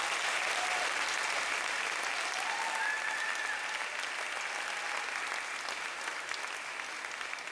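Audience applauding: steady clapping that is loudest at the start and slowly dies away toward the end.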